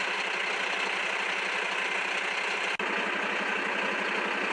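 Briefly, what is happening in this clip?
A steady engine idling hum with a constant low drone, and the background noise shifting slightly a few times.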